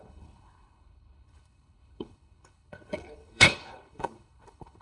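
Metal TV wall-bracket rails being handled and set down on a wooden desk: a few scattered knocks and clinks, with one sharp clank, the loudest, about three and a half seconds in.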